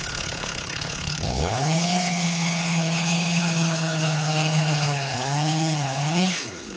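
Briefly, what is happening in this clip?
A few faint clicks.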